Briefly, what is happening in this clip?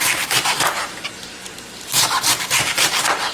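Chef's knife slicing cabbage into thin strips on a wooden cutting board: two quick runs of about half a dozen cuts each, with a pause between, the blade striking the board on each stroke.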